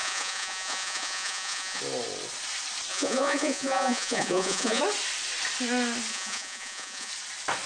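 Beef sirloin steak sizzling in butter and oil in a frying pan, with tongs shifting the pieces to sear the fat edge. A few short pitched vocal sounds break in over the sizzle about midway and again near the end.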